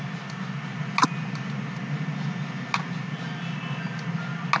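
Three computer mouse clicks, each sharp and short, spaced about two seconds apart, over a faint steady low hum.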